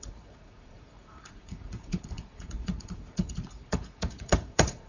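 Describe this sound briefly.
Typing on a computer keyboard: irregular runs of sharp key clicks.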